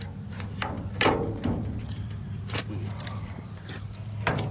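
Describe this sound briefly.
Metal knocks and clanks from a steel dump-trailer tailgate being closed and latched.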